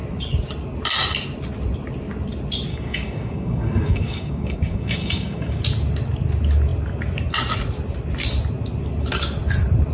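A baby macaque biting and chewing crisp fruit slices: scattered small crunches and clicks, the sharpest about half a second in.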